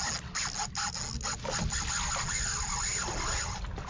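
Drag of a Daiwa Lexa TW SW 400H baitcasting reel screaming, a steady high-pitched whir as a hooked yellowfin tuna pulls line off, stopping shortly before the end.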